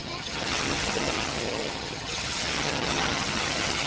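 Small waves breaking and washing up on a sandy shore, a steady hiss of surf, with wind on the microphone.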